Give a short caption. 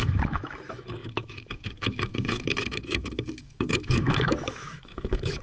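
Underwater noise of a diver working along a boat hull: irregular swells of bubbling and rumbling, broken by many sharp knocks and scrapes against the hull.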